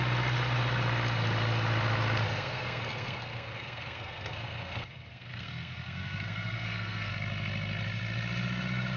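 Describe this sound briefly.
John Deere 2040 tractor's three-cylinder diesel engine running steadily while pulling a loaded grain trailer.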